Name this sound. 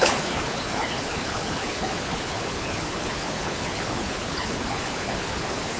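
bird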